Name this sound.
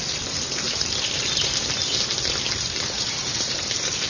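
dripping water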